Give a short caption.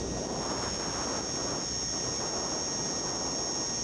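Radio-controlled helicopter in flight, heard from its onboard camera: a steady high-pitched whine from its drive.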